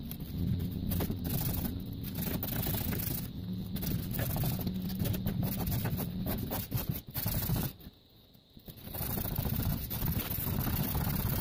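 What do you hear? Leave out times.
Abrasive rubbed back and forth by hand on a steel handsaw blade to take off rust.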